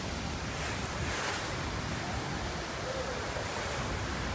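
Steady roar of Niagara Falls and the churning white water below it, with wind buffeting the microphone. A brief louder hiss comes about one and a half seconds in.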